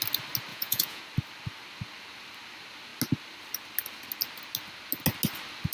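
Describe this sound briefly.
Typing on a computer keyboard.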